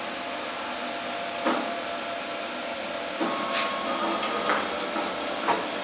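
HMI 575 moving-head stage light powering up: a steady fan whir with a high whine, broken by several sharp mechanical clicks and a brief whine from its moving parts.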